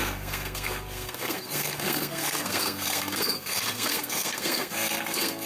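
Hand-operated vegetable chopper being worked, its blades rattling and rasping through sliced onion and green chilli in repeated strokes, about three a second.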